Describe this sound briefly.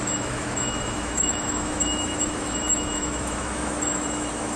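Insects chirping in a steady high-pitched trill with quick repeated ticks, over the low hum of a small moat sightseeing boat's motor.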